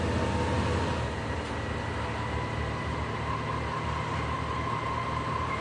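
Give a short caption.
Volvo B7TL double-decker bus heard from inside the passenger saloon as it accelerates, its six-cylinder diesel engine running under load. A high whine runs over the engine.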